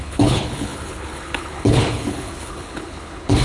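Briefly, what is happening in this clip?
A 100-shot fireworks cake firing.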